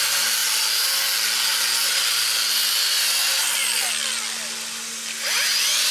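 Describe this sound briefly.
A power tool runs continuously under load with a steady hum and sweeping, grinding-like noise.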